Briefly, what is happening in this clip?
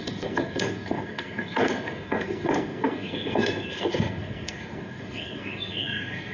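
Small bird chirping in short repeated notes throughout.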